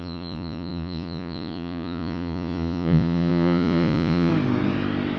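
Motorcycle engine running steadily, with small birds chirping. About halfway through, a louder pitched sound wavers up and down for a second or two.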